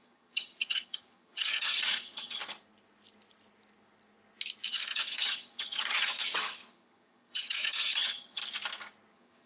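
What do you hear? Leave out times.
Coins being fed one after another into the coin slot of a coffee vending machine.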